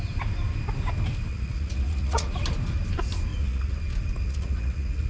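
Egyptian Fayoumi chickens clucking, a few short clucks spaced out over a low steady rumble.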